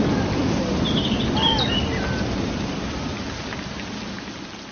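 Rain falling with birds chirping, short chirps in the first two seconds, the whole fading out steadily.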